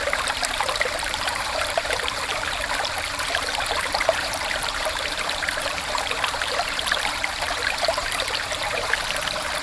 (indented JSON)
{
  "title": "乾溪, 成功里, Puli Township - Stream sound",
  "date": "2016-04-26 12:52:00",
  "description": "Stream sound\nBinaural recordings\nSony PCM D100+ Soundman OKM II",
  "latitude": "23.97",
  "longitude": "120.90",
  "altitude": "484",
  "timezone": "Asia/Taipei"
}